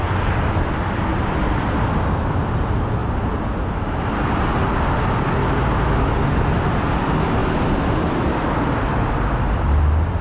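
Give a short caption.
Car driving on a road: steady tyre and engine noise with a low rumble.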